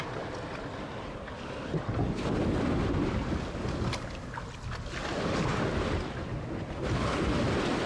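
Small waves washing and surging over the stones around a kayak's hull at the shoreline, swelling every second or two. Wind buffets the microphone, and there are a couple of light knocks.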